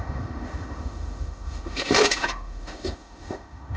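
Gear being handled: one sharp knock with a short ring a little over two seconds in, followed by a few light clicks, over a faint steady background.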